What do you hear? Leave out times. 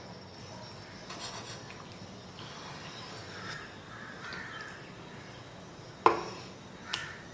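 Damascus chef's knife slicing raw chicken breast on a wooden cutting board: soft cutting sounds with a few sharp knocks on the board.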